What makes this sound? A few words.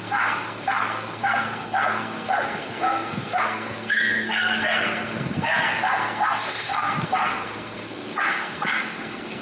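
dog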